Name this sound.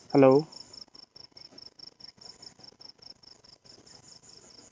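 cricket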